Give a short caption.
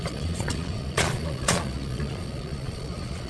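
Split bamboo strips rubbing and clicking as they are woven by hand into a cage, with several sharp clicks.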